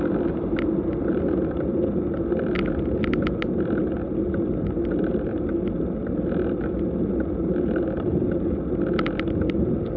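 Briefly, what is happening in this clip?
Bicycle riding uphill at low speed on asphalt: a steady rumble of tyres and air on the bike-mounted camera's microphone, with scattered sharp clicks and rattles.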